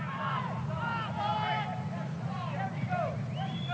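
Field-level ambience of a soccer match: several distant voices shouting and calling across the pitch, overlapping, over a steady low background hum.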